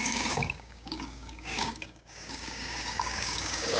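Water running from a bathtub tub spout, a steady splashing hiss that breaks off briefly about halfway through and comes back louder near the end.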